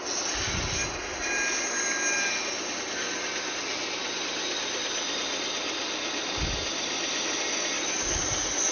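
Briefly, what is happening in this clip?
Bandsaw running and cutting through a block of wood: a steady whirring hiss with a thin high whine. A few soft low thuds sound here and there.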